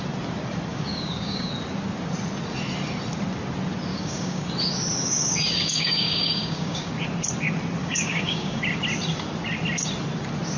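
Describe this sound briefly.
Bird calls.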